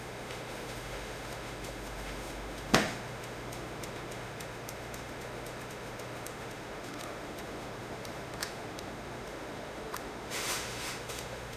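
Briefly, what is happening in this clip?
Gloved hands pressing and shaping soft cookie dough, with faint ticks and crackles.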